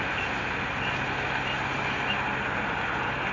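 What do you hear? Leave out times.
Heavy diesel earth-moving machinery running steadily under load.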